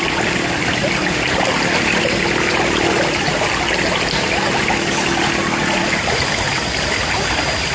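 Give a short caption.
Shallow river flowing over stones and gravel: a steady rushing and trickling of water.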